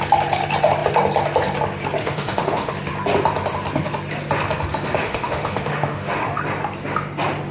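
Water pouring from a plastic pitcher into an enamel mug, a thin stream splashing into the mug, followed by scattered light knocks and clinks.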